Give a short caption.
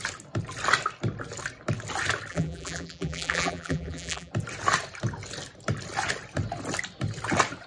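Electrolux Turbo Compacta 7 kg (LTC07) top-loading washing machine agitating a load of bed linen in water. It gives a rhythmic sloshing and splashing in quick, regular strokes as the agitator swings back and forth.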